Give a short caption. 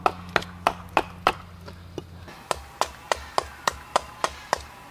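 A large knife chopping into a split stick of wood standing on a chopping stump. Three runs of sharp strikes.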